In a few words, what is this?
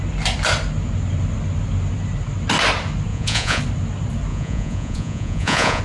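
pistol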